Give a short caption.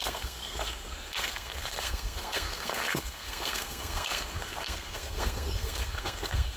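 Footsteps of a person walking at a steady pace along a dirt and grass track, feet scuffing soil and stones, with a few sharper clicks along the way.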